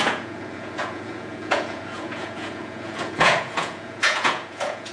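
Hard plastic clacks and knocks as a food processor's lid is found and fitted onto the bowl, about seven sharp knocks with the loudest about three seconds in, over a steady low hum.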